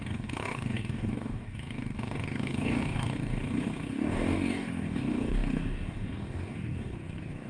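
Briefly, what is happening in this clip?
Dirt bike engine running under load on a rough trail, engine speed rising and falling as the rider works the throttle, heard up close from the bike's own handlebar-mounted camera. Clattering knocks come from the bike jolting over the rocky ground, a few of them louder than the rest.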